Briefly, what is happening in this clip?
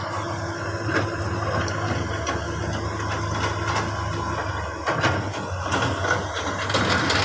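Komatsu hydraulic excavator's diesel engine running with a steady low drone, with scattered knocks and clanks as the machine works the muddy ground.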